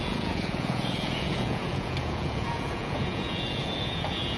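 Steady low rumble of close city traffic, a bus and motorbikes running alongside, heard from a bicycle riding through it. A few faint high tones sound above the rumble.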